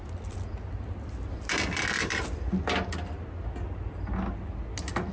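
Metal links of a saw chain clinking and rattling as the chain is handled during a chain swap on a chainsaw, sharpest in a clatter about one and a half seconds in, then a few lighter clicks, over a steady low hum.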